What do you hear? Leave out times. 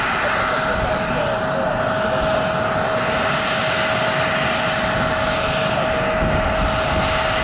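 Airliner engines running loud and steady with a held whine.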